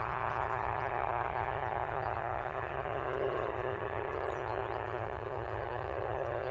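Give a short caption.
Airbus A330-200 twin-engine airliner landing.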